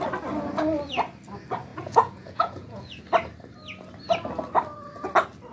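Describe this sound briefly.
A flock of Thai gamefowl chickens clucking.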